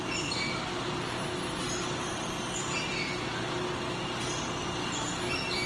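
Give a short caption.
Factory packaging machinery running.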